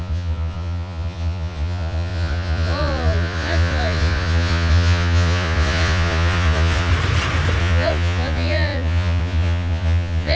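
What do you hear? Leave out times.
BNSF freight train's covered hopper cars rolling past with a steady low rumble and wheel noise.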